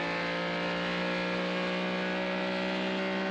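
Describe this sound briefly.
Ferrari 275 GTB V12 engine driven hard.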